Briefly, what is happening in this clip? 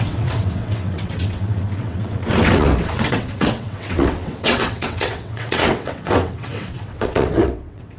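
Brown packing tape being ripped and cut off a sealed cardboard box: irregular tearing, scraping and knocking on the cardboard.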